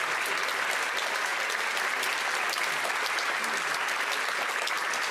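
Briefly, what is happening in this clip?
Audience applauding: a large crowd clapping steadily throughout.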